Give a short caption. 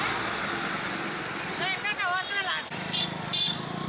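Buses driving slowly past one after another, engines running, with horns tooting now and then over a crowd's voices.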